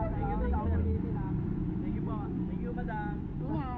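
People talking, with no clear words, over a steady low rumble of vehicle engines.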